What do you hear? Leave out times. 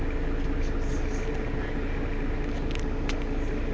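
Mercedes-Benz Citaro city bus engine idling steadily while the bus stands at a stop, with a few short sharp clicks over it.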